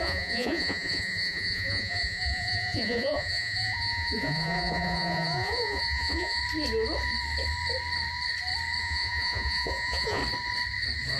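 A steady, evenly pulsing chorus of evening insects, with scattered light clinks of spoons on plates.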